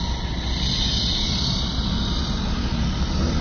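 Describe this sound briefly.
Cessna 208 Caravan's Pratt & Whitney PT6A turboprop at taxi power: a high whine over a low propeller drone. It grows steadily louder as the aircraft taxis closer.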